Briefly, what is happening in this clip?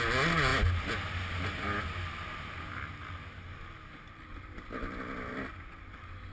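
KTM dirt bike engine heard from a helmet-mounted camera, revving up and down again and again as the rider accelerates, shifts and backs off through the turns.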